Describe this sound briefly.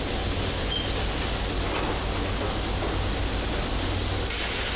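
Robotic palletizing line running: a steady low hum of conveyor and machine drives.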